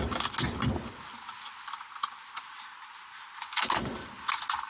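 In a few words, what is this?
electrical panel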